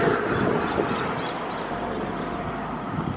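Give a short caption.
A motor vehicle's engine passing close by.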